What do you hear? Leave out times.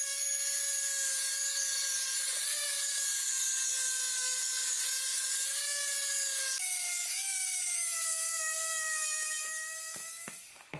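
Small handheld rotary tool with a felt polishing wheel buffing metal compass parts with polishing paste. After a few light knocks, the motor spins up with a rising whine and runs steadily.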